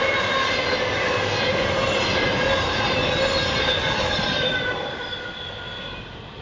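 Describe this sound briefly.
Train cars rolling past with a steady high-pitched wheel squeal, several tones at once over the rumble of the wheels.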